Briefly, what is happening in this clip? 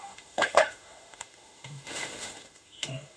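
Aluminium cooking pot clattering: a plastic basket knocks against its rim and the metal lid is set on, giving a few sharp clinks and knocks.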